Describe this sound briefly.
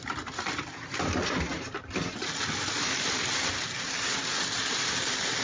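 Rustling and crinkling of packaging as a new slow cooker is unpacked and handled.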